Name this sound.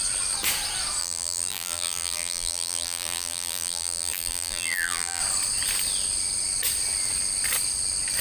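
rooster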